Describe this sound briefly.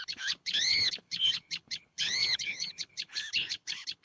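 Bird-lure recording of small songbirds calling: agitated prenjak lumut (tailorbird) chatter mixed with kancilan bakau (mangrove whistler) and sogon calls. It is a dense run of rapid, high, repeated chirps and short rising-and-falling whistled notes.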